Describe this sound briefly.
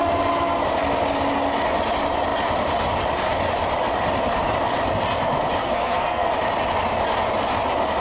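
Indian Railways express passenger trains running past at speed, the wheels rumbling and clattering on the rails.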